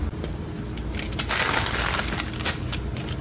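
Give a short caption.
Printed paper sheets rustling and foil blister packs crinkling and crackling as pills are pressed out and sorted by hand, in short irregular bursts.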